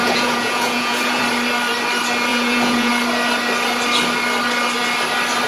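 Steady machine hum with a constant low tone running under an even wash of noise, without pauses.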